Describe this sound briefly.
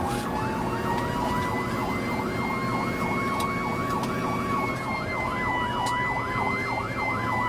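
Fire engine siren heard from inside the cab, winding up and wailing slowly up and down, broken by three long steady air-horn blasts.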